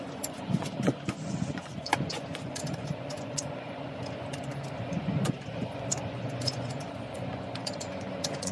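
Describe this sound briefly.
Small metal clicks and clinks of a hex key and cantilever brake hardware being handled as the brake cable is clamped and tightened, scattered and irregular.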